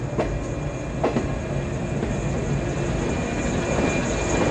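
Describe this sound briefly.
JR 183 series electric train pulling out of the platform and accelerating past.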